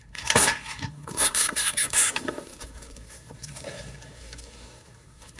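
Hamsters scuffling in a fight, a scrabbling rattle of claws and seeds against a plastic tray. It comes in two loud bursts, about half a second in and again around one and a half seconds in, then settles to quieter rustling.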